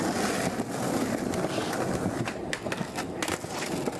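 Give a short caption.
Skateboard wheels rolling over rough concrete, with sharp clacks of the board popping and landing. The rolling noise breaks off abruptly several times.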